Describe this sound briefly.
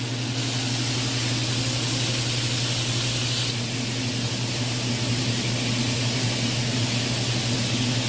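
Fish frying in hot oil in a wok: a steady, loud sizzle, with a steady low hum underneath.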